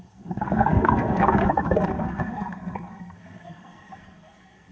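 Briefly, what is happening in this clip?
Scuba diver breathing on a regulator underwater.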